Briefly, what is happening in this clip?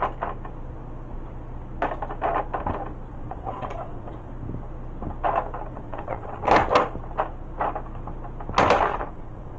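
Plastic toy Tonka tow truck being crushed under a cowboy boot: irregular sharp cracks, snaps and knocks of the plastic body, coming in clusters.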